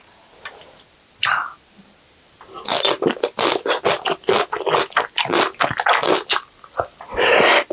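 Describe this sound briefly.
A person eating ramen noodles: quick wet chewing and slurping clicks.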